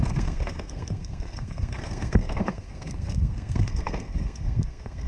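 Trek Session downhill mountain bike rattling over a rough trail. Tyre rumble runs under irregular sharp knocks and clatter from the bike, and the sound carries the closeness of a chest-mounted action camera.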